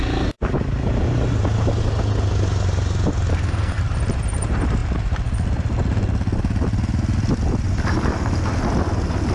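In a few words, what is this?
motorcycle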